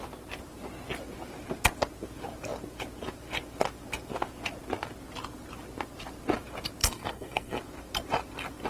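Close-miked chewing of a mouthful of fermented skate (hongeo): many short, irregular wet clicks and crunches of the mouth, with two sharper clicks about one and a half and six and a half seconds in.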